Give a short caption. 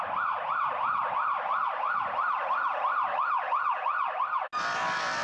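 Emergency-vehicle sirens in fast yelp mode.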